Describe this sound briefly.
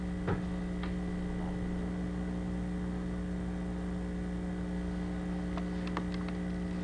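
Steady electrical mains hum on the recording.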